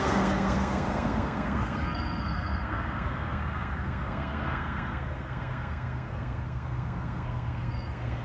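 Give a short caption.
Twin-engine jet airliner passing low on final approach.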